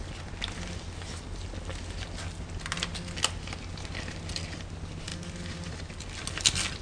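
Fresh banana leaf rustling and crinkling as gloved hands fold it into a parcel around a piece of fish, with a few sharper crackles about three seconds in and again about six and a half seconds in.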